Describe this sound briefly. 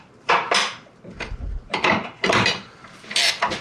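Ratcheting wrench clicking in quick runs with short pauses as a bolt on a front sway bar mount is worked.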